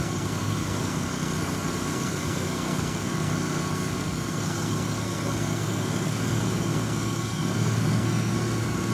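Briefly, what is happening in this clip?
International Harvester farm tractor's diesel engine at full throttle under heavy load, pulling a weight-transfer sled.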